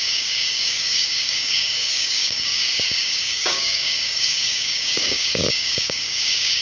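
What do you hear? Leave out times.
Steady chorus of night insects, a dense high-pitched trill that pulses slightly.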